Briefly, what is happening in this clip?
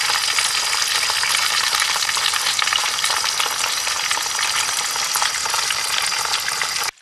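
Whole chicken frying in hot oil in a steel pan: a steady sizzle with fine crackles.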